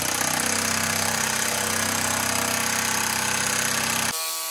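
Cordless impact gun hammering steadily on a 13 mm bolt through a socket extension. A little over four seconds in, the hammering stops and the tool spins on with a quieter, steady whine as the bolt breaks loose.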